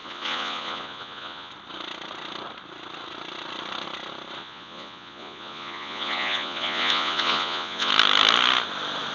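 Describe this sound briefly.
Motocross bike engine revving hard and backing off again and again as the rider races the track, heard from the rider's helmet camera.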